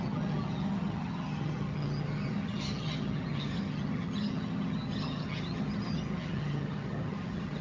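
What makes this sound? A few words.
dog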